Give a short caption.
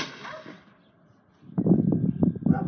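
Two shots from a New England Firearms Handi Rifle, a single-shot break-action rifle in .357 Magnum.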